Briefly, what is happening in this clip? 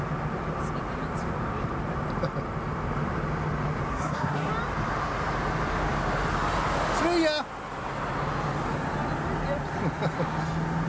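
Engine and road noise heard from inside a moving vehicle's cabin, a steady low hum over tyre rumble. A little after a sudden brief drop in level.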